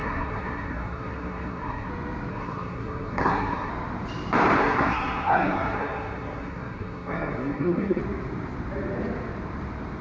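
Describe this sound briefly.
Badminton rackets striking a shuttlecock during a doubles rally: sharp hits that echo in a large indoor hall.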